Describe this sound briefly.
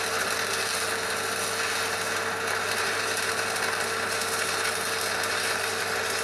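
An electric power tool running steadily with a constant whine.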